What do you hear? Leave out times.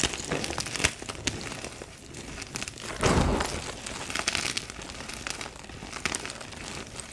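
Hands squeezing and crushing chunks of dyed gym chalk, crunching and crumbling them into powder, with frequent sharp snaps as pieces break apart.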